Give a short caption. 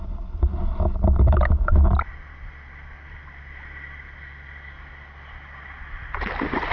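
Water splashing and gurgling around an action camera's waterproof housing as it is dipped into a river.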